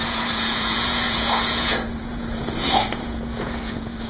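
A person making a long, steady "psssst" hiss through the lips for about two seconds, the cue sound used to prompt a baby held over a toilet to pee. It cuts off sharply about two seconds in.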